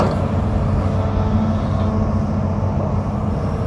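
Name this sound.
excavator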